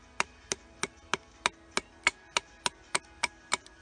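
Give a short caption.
A wooden baton striking the spine of a steel bushcraft knife again and again, driving the blade down into an upright stick to split it lengthwise.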